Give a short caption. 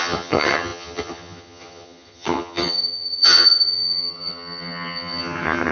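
A few clicks and knocks.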